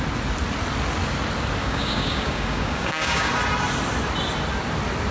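Steady city traffic rumble, with one short vehicle horn toot about two and a half seconds in.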